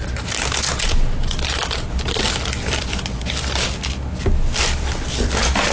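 Wax-paper wrapper of a 1978 Topps hockey wax pack crinkling in irregular crackles as it is opened by hand and the cards are slid out.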